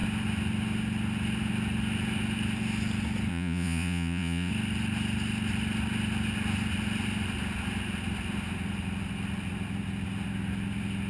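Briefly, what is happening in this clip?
Buell XB12S's air-cooled V-twin running at steady cruising speed, with a rush of wind and road noise.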